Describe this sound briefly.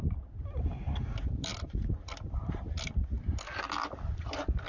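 Ratchet wrench clicking in repeated quick runs as the throttle body bolts are tightened down through the spacer.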